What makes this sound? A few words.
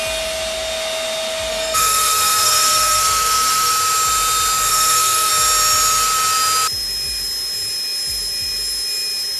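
router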